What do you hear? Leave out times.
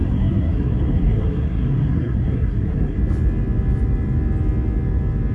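Airbus A320 jet engines spooling up to takeoff thrust.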